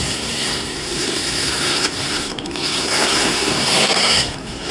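Painter's tape being peeled off a wall: a sustained tearing rasp with a short break about two seconds in, swelling again before it dies away near the end.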